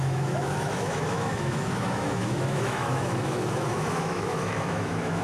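A pack of superstock race cars running at speed around a dirt oval, many engines at once, their notes rising and falling as the cars accelerate out of the turns.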